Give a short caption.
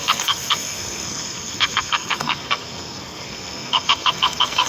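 Repeated calls of a night animal, which the camper takes for a bird.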